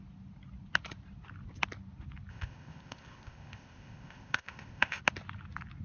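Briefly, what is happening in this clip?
Sharp cracks of a bat hitting baseballs and of balls smacking into leather gloves during ground-ball fielding practice.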